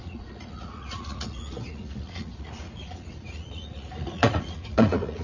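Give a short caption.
Rats scrabbling on the mesh and glass of a tipping-platform rat trap.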